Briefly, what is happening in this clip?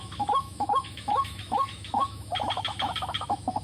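White-breasted waterhen (ruak-ruak) calls used as a lure.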